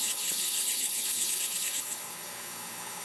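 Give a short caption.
Homemade single-acting model stationary engine running on compressed air.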